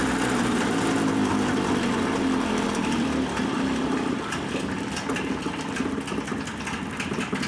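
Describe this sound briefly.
1997 Nissan 5 HP two-stroke outboard motor running.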